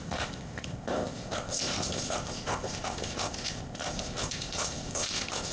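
Scissors cutting through a paper sleeve pattern: an irregular run of crisp snips, with paper rustling between them.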